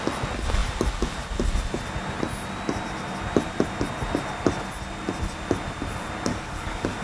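Chalk writing on a chalkboard: faint, quick taps and scrapes of the chalk as letters are written, a few strokes a second.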